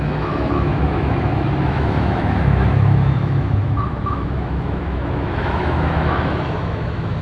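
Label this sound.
engine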